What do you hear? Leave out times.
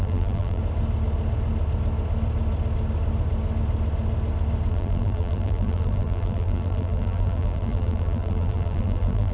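Heavy truck's diesel engine idling steadily while its air compressor charges the brake reservoirs toward cut-out pressure.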